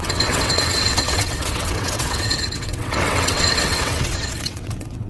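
Dry cat kibble pouring into a bowl and scattering across a tiled floor, a clinking rattle that comes in two long swells and then fades.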